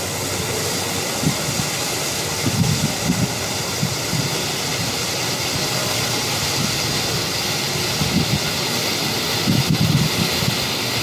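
A Dominator 60-second colour torch firework burning with a steady hiss. A few soft low pops come about two and a half seconds in and again near the end.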